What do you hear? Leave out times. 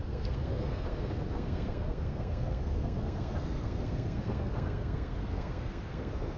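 Sea surf washing and breaking against rocks, with steady wind buffeting the microphone and giving a low rumble.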